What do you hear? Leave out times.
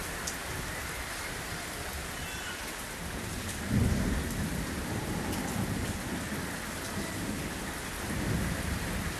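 Heavy rain falling steadily.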